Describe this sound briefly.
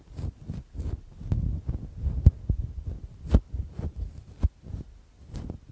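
White down-feather puff on a bamboo ear pick (bonten) brushed and pressed over the microphones.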